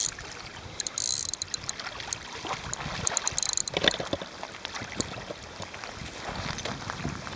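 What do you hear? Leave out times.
Small waves lapping on a pebbly lakeshore in a series of short hissing washes.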